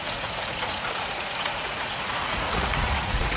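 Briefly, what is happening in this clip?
Rain falling with water running, heard as a steady hiss with irregular louder bursts of high-pitched hiss.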